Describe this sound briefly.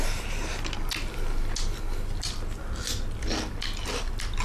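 Close-miked chewing and crunching as two people eat rice and fried chicken gizzard with their hands: a steady run of irregular small biting clicks and wet mouth sounds.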